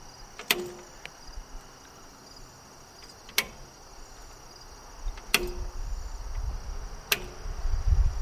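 Sharp clicks every two seconds or so, some with a short low ring after them, over a steady high insect chirring; a low rumble builds over the last few seconds and becomes the loudest sound.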